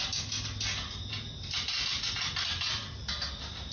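Light metal clicks and clinks of a wrench turning and tightening a bolt on a tubular steel clothes-hanger rack, in several short runs of quick clicks.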